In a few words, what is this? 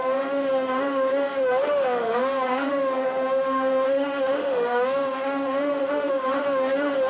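quad bike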